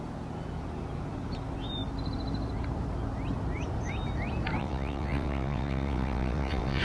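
Birds calling: a quick run of about eight short, thin chirps a few seconds in, and a louder call near the end, over a steady low rumble.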